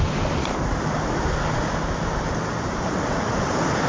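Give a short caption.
Steady wash of surf on a sandy beach, with wind buffeting the microphone.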